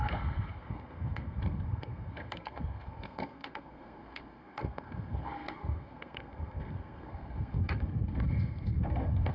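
Irregular sharp clicks and taps of a plastic LED light-strip trim being pressed into place by hand, with wind gusting on the microphone as a low rumble that grows near the end.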